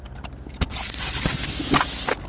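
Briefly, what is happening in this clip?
Hand-washing dishes at a stainless steel kitchen sink: light clinks and knocks of dishes and baby-bottle parts.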